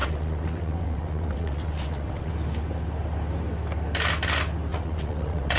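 Still-camera shutters firing in quick double clicks, three times, over a steady low hum.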